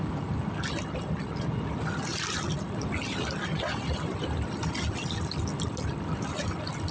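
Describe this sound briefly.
Small sea waves lapping and sloshing against shoreline rocks, with a few sharper splashes scattered through.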